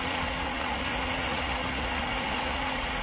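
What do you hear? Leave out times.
Motorcycle engine running steadily under way over a dense rush of noise. Its note creeps slowly upward.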